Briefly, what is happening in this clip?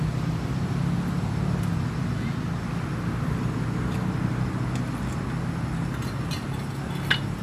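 A motor running steadily with a low hum.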